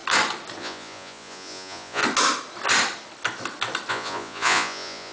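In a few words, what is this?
lock picking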